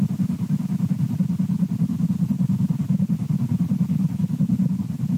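Steady low 'waffling' noise, a dense fluttering rumble with no clear pitch and no break, picked up by the nest camera's microphone.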